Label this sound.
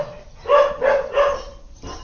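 dog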